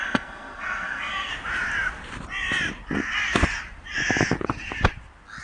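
Crows cawing, a steady run of harsh, falling calls about one a second, with one sharp, loud click about four and a half seconds in.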